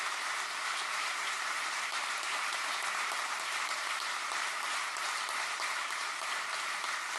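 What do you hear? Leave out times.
Audience applauding in a large hall: a steady patter of many hands clapping, with separate claps standing out more clearly in the later part.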